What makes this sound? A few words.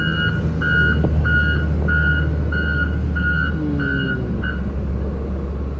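wheel loader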